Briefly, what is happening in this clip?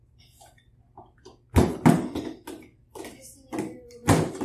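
Wooden toy train pieces clacking and knocking as they are handled and moved on the track.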